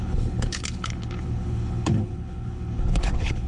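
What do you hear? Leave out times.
Steady machinery hum from running air-conditioning equipment, with repeated clicks, taps and plastic-and-metal rattles as a heat pump's defrost control board and its wires are worked loose in the control panel.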